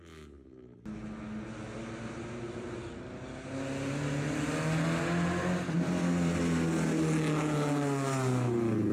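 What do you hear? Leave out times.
Daihatsu Charade's three-cylinder engine running through a straight-pipe stainless steel exhaust.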